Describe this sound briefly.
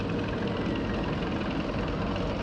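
B&M inverted roller coaster train climbing its chain lift hill: a steady mechanical rattle of the lift chain with rapid fine clicking and a low motor hum.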